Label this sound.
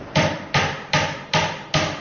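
hammer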